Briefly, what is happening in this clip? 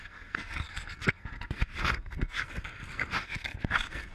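A dog panting close to the microphone in quick, uneven breaths, over the faint steady running of a Link-Belt excavator's engine.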